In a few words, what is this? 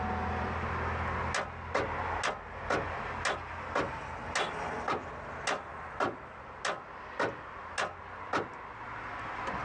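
starter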